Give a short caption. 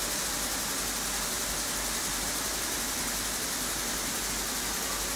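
Automatic atta chakki flour mill plant running: a steady, unbroken mechanical noise of its motors and grinding machinery, with a low rumble underneath and no change in pitch or level.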